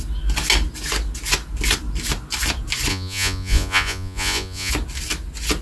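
A deck of oracle cards being shuffled by hand: a soft, quick run of card snaps and riffles, about three or four a second.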